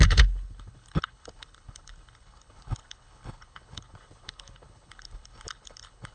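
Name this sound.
underwater ambience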